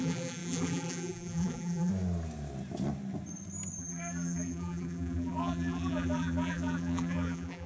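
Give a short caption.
Honda Civic race car's four-cylinder engine revving hard on a hill climb.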